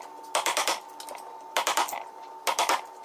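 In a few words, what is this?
chisel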